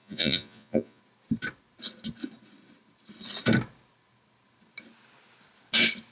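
Brass and aluminum parts of an antique centrifugal dental casting machine clicking and knocking together as they are fitted by hand: about half a dozen short taps, the loudest about half a second in, about three and a half seconds in and near the end.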